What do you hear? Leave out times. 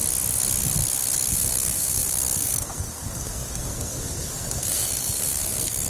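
Bicycle freewheel ticking rapidly in two long stretches while the bike coasts, stopping in between, over wind buffeting the microphone.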